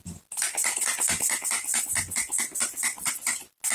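Pump-mist bottle of makeup setting spray sprayed in a rapid run of short spritzes, about six a second, misting the face to set the makeup.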